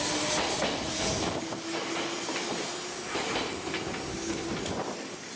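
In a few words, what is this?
diesel train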